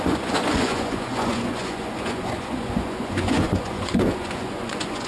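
Packaging being handled as plastic supplement tubs and foil packets are taken out of a cardboard box: rustling with a few knocks, the two loudest close together about three and a half seconds in.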